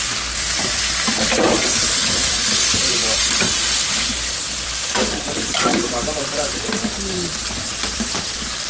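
Sliced eggplant sizzling as it is stir-fried in a frying pan, tossed with two wooden spatulas. The spatulas scrape and knock against the pan, most sharply about a second in and twice around four and a half to five and a half seconds in.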